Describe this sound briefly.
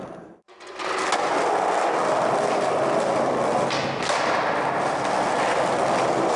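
Skateboard wheels rolling and grinding over rough ground, a steady noisy rush with occasional sharp clacks of the board.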